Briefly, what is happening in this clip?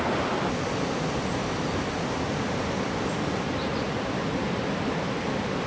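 Mountain stream water rushing over rocks, a steady even rush.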